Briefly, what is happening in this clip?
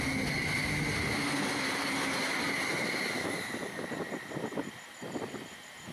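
Wind buffeting the microphone.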